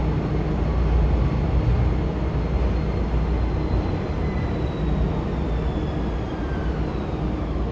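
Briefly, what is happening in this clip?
Toei 12-600 series linear-motor subway train pulling into the platform and braking, with a steady rumble from the cars. A thin whine falls slowly in pitch as it slows.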